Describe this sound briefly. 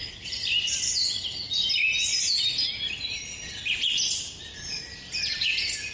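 A dense chorus of many small songbirds chirping and trilling over one another, without a break.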